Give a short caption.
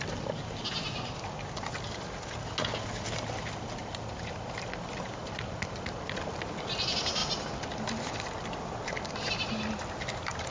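Pigs feeding from metal bowls: feed poured from a scoop and clinks and knocks against the bowls.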